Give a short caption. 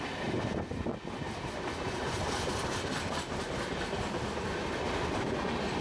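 Passenger coaches of an express train rolling past on the track: a steady rumble of wheels on rail with a continual clatter of wheels knocking over rail joints.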